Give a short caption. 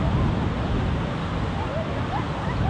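Outdoor ambience by a city park lake: a steady wash of noise from the fountain, traffic and wind, with faint distant voices and a few short high chirps.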